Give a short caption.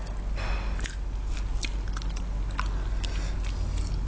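Close-miked eating sounds of roast duck being bitten and chewed, with frequent wet mouth clicks and smacks, over a steady low hum.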